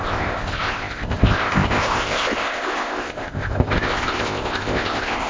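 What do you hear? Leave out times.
Skis sliding over snow on a downhill run, mixed with wind noise on the microphone.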